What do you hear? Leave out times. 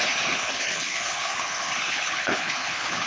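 Chopped bottle gourd frying in oil in a pressure cooker pan, a steady sizzling hiss.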